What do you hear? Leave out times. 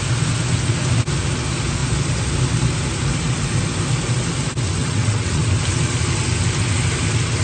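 Chicken, shrimp and pork liver sizzling as they stir-fry on high heat in a steel pan, turned over with a spatula. A steady low hum runs underneath.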